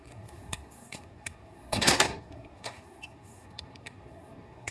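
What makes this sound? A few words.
ratchet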